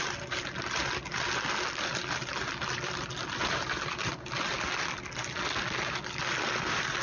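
Thin clear plastic bag crinkling and rustling in irregular bursts as a tripod is worked out of it.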